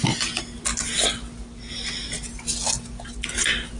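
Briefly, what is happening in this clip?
Handling noises: scattered soft clicks and short rustles as trading cards are handled and set down.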